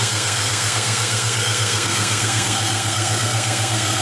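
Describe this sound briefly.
Car engine idling cold on oil treated with Slick 50, with the cold-start slapping noise, which the owner wonders is valve noise or piston slap, now barely audible.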